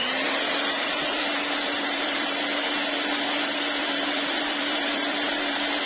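JAKMISTER 600 W electric air blower switched on: its motor spins up with a quick rising whine, then runs steadily at full speed with a loud rush of air over a steady motor tone.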